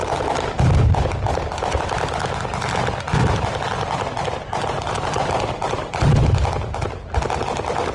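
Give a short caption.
Ground-fired bolognese-style firework battery going off. It opens with a deep boom and a fading whistle.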